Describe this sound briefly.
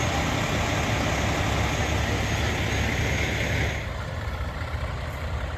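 Semi-truck diesel engines idling: a steady low rumble.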